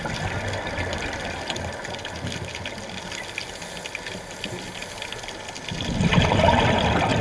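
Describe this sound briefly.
Underwater recording ambience.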